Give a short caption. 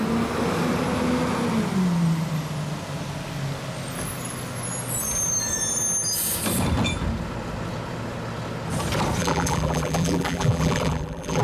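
Front-loading garbage truck's engine revving up and back down, a brief high squeal.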